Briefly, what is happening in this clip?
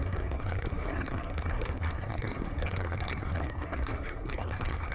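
Mountain bike rolling over a gravel trail: tyres crunching on grit and the bike and camera rattling over bumps, with a steady low rumble of wind on the microphone.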